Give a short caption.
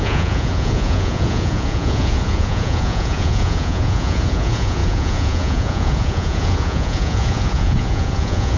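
Fountain water pouring from spouts and splashing into the pool, a steady rushing noise, with low wind rumble on the microphone.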